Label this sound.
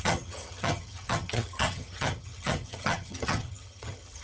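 knocking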